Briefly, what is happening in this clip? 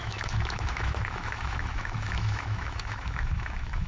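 Crowd applause.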